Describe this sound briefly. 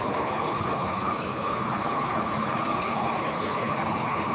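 Propane torch burning with a steady, even rushing hiss as its flame is played over the underside of the roof boards to char them.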